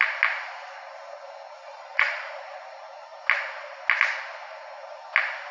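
Series 900 mini-monitor Geiger counter clicking seven times at random, irregular intervals, two pairs coming close together; each is a sharp click with a short ringing tail. Each click is a count of radiation from a heap of bananas, whose natural potassium-40 is radioactive.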